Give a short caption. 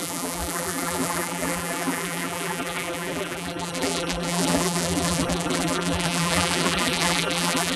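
Ocean surf: waves breaking and washing in with a continuous rush that swells and ebbs in three slow surges.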